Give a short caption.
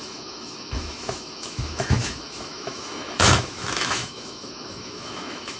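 Handling noise: a series of knocks and thumps as a cardboard toy box and a large plastic action figure are moved about and set down on a table.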